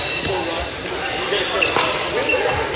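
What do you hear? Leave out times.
Badminton rackets hitting shuttlecocks in rallies on several courts: frequent, irregular sharp hits, with shoes squeaking on the court floor and people chattering.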